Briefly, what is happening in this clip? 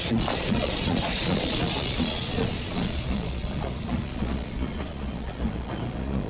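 Steam locomotive working a freight train past.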